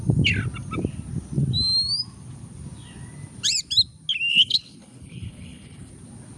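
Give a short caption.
Oriental magpie-robin singing: loud, sharp whistled notes and quick rising and falling sweeps, in irregular bursts with short pauses between.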